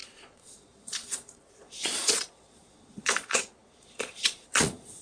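Raw turkey being jointed by hand and knife on a plastic cutting board: short, irregular crackles and snaps of skin, flesh and joints parting, in clusters about a second apart.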